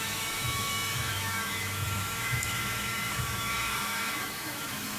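Electric heat gun set to 350 °C, running with a steady fan whine and rush of air while it heat-shrinks small ridges in window tint film on the glass.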